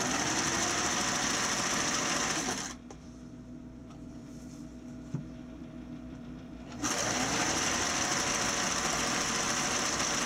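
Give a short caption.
Singer 347 sewing machine running at speed in four bursts.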